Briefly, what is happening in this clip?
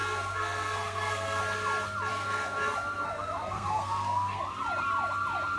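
Fire and rescue vehicle sirens running while responding to a fire alarm. Slow wailing sweeps and fast yelping sweeps overlap, as from more than one siren.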